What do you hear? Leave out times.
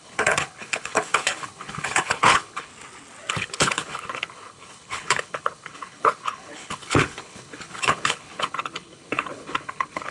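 Handling noise from a plastic LED emergency light case being opened and worked on: many scattered clicks, knocks and rustles of plastic parts and wires.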